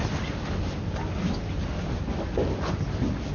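Soft footsteps and shuffling of a small group walking slowly across a carpeted room, with a few faint knocks and rustles over a low hum of room noise, one knock a little louder about two-thirds of the way through.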